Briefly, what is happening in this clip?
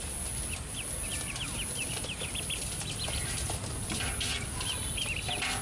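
Ducklings peeping: many short, high peeps.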